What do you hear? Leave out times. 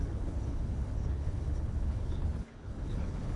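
Low, uneven outdoor background rumble.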